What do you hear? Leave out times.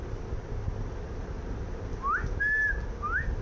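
A person whistling short two-note calls.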